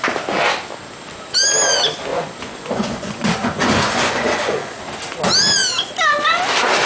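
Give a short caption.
Young kittens mewing in high, thin calls that rise and fall in pitch, several times over.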